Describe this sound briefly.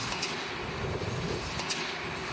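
Heavy construction machinery running steadily.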